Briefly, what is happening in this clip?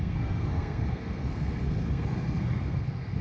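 Boeing 737 airliner's jet engines at takeoff thrust.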